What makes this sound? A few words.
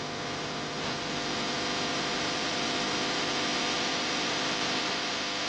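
hum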